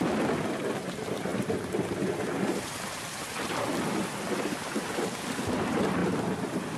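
Heavy rain falling with thunder rumbling: a loud, steady rush that swells and eases every second or two.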